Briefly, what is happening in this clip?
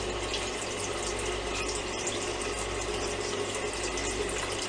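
Straight razor scraping through lather and stubble in short strokes, heard as faint crackling ticks over a steady rushing noise with a low hum.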